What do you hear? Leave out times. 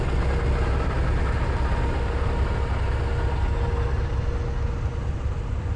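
Vintage International Harvester tractor engine running as the tractor drives slowly past.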